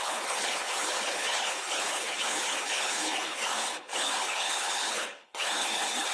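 Cordless drill spinning a 35 mm hinge-cutter (Forstner-type) bit as it bores the cup hole for a concealed hinge into an MDF cabinet door, with a high motor whine. The drill stops briefly about four seconds in and again about five and a half seconds in, then carries on cutting.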